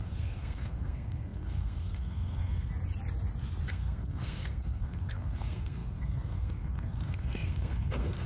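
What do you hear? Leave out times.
Outdoor ambience: a steady low rumble, like wind on the microphone.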